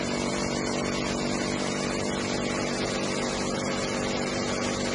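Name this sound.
minigun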